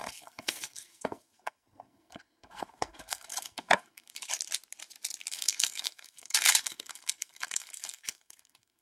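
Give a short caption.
Plastic shrink-wrap on a sealed trading-card box being slit, torn off and crinkled by hand: a run of irregular crackles and tearing sounds in clusters.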